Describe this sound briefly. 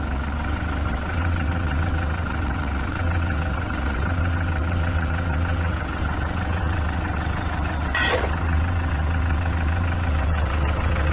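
Daewoo forklift engine idling steadily.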